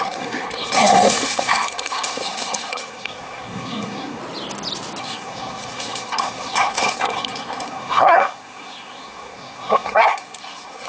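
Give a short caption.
Two dogs play-fighting, a German Shepherd and a brown-and-white dog, with short dog vocalisations scattered throughout.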